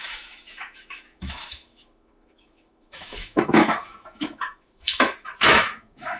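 Cardboard boxes and packing peanuts being handled: scattered rustling and knocking as a box is lifted out and set down on a wooden table, with the sharpest knock late on.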